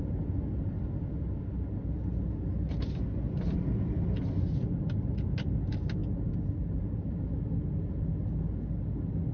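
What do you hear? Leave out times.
Steady low rumble of a car driving on a paved road, the engine and tyre noise heard from inside the cabin.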